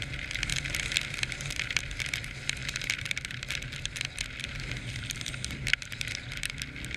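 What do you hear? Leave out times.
Quad bike (ATV) engine running while riding over snowy, rough ground, with steady noise and many small clicks over it on the onboard camera's microphone.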